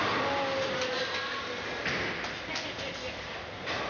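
Bowling alley din: bowling balls rolling down the lanes and pins clattering as they are struck, with a sharper crash of pins about two seconds in.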